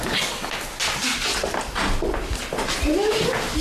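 Footsteps of several people walking across a hard floor, a series of quick uneven taps. Voices come in over them near the end.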